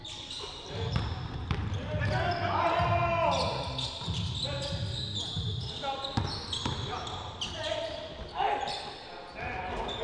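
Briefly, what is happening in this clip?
Live sound of an indoor basketball game: a basketball bouncing on the hardwood court, with players' indistinct shouts echoing in the gym.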